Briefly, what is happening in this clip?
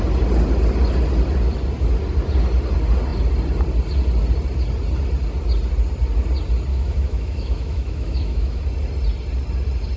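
R32 subway train rolling along an elevated steel structure.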